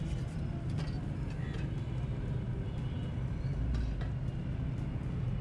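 Steady low rumble of street and traffic noise, with scattered sharp clicks as a steel knife is moved and set down on a flat steel griddle.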